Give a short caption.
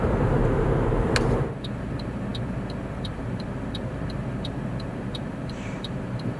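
Car driving along, heard from inside the cabin: steady engine and road noise.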